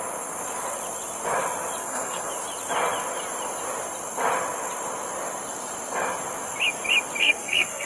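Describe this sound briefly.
Blue-throated bee-eater calling: a fast run of about nine sharp, high notes.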